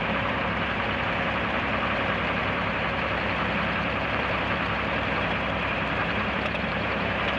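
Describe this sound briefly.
The engine of a 1966 Case 930 tractor runs steadily throughout.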